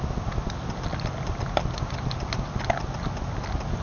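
Golden retriever eating dry kibble from a stainless steel bowl: irregular crisp clicks and crunches as it chews and pushes the pieces around the metal bowl.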